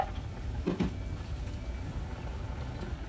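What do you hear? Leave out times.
Stovetop cooking sounds.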